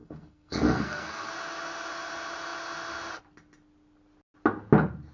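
Cordless drill-driver running for about two and a half seconds, backing out a fastener on an outboard motor's lower-unit gearcase, then two sharp knocks near the end.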